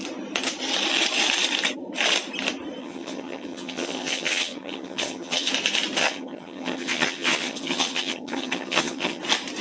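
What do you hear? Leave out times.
Plastic courier mailer and packing tape being torn open and crinkled by hand.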